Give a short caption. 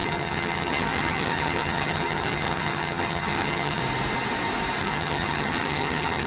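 Cooling fans of a rack-mounted Cisco UCS 6296UP fabric interconnect and HP ProLiant DL380p servers running steadily: a loud, even rush of air with a thin whine in it.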